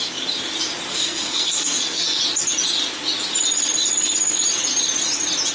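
Many small caged finches chirping and twittering. About three and a half seconds in, one long thin high-pitched note is held for about two seconds.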